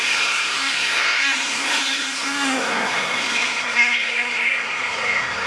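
Several racing snowmobiles at full throttle, launching and accelerating down a drag strip. Their engines make a loud, high whine of several layered pitches that holds nearly steady, dipping slightly about two seconds in.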